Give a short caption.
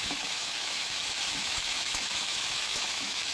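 Chopped okra sizzling steadily in hot oil in a metal kadhai, stirred with a spatula that knocks and scrapes against the pan now and then.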